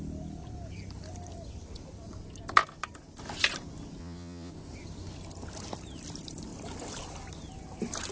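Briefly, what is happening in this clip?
Pond water splashing and trickling as hands empty and reset plastic bottle fish traps.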